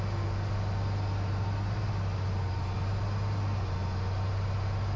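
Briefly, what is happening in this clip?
Fendt 926 Vario tractor's six-cylinder diesel engine running steadily, heard from inside the cab.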